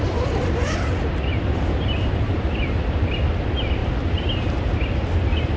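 Steady rush of running water, with a small bird calling a run of about eight short, high chirps in the middle.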